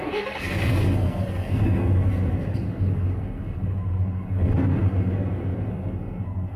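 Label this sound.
car engine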